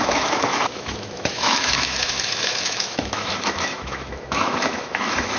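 Crushed ice rattling and clinking against the sides of a glass pitcher as a wooden spoon stirs it through a milky drink. The stirring pauses briefly twice.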